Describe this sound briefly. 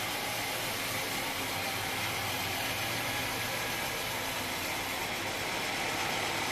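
A band sawmill cutting a hard acacia log.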